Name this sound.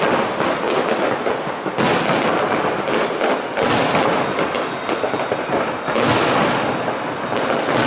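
fireworks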